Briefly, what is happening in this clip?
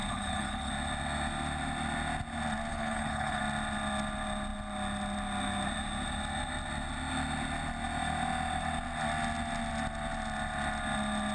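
BMW K75 motorcycle's three-cylinder engine running under way, its pitch rising and falling with the throttle through the bends.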